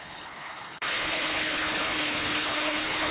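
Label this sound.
drone motor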